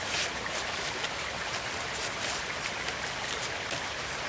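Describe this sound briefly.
Thin bamboo strips clicking and rustling as they are handled and laid out on grass, over a faint steady hiss.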